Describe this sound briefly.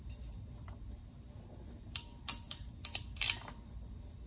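Weather Pack terminal crimping pliers clicking in quick runs of several clicks as they are squeezed shut on a terminal, the crimp done in stages.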